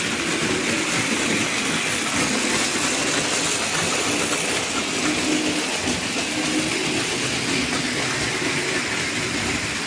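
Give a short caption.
Model steam locomotive pulling coaches on metal track: a steady whir and rattle from the motor and the wheels on the rails.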